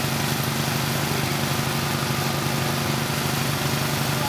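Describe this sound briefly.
An engine running steadily at an unchanging speed, with an even, fast pulse to its drone.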